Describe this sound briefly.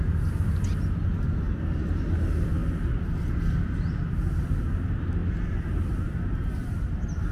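Outdoor ambience: a steady low rumble.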